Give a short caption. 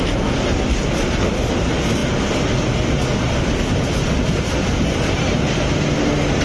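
Historic 1914 tram running along street track, heard from inside its cab: a steady rumble of wheels on the rails and the car's running gear.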